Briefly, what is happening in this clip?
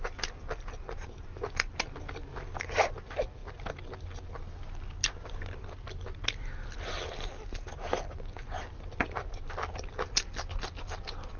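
Close-miked eating sounds: biting and tearing meat from a curried chicken leg, with irregular wet smacks and sharp clicks of chewing.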